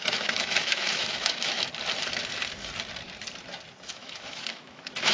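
Plastic bag crinkling and rustling as crumbed chicken wings are pulled out of it by hand. The rustling is strongest at first, eases off in the middle and picks up again near the end.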